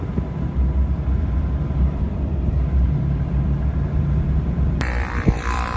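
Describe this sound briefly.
Pickup truck on the road.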